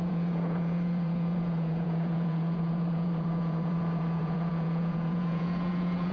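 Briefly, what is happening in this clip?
Snowmobile engine running at a steady cruising pitch under throttle.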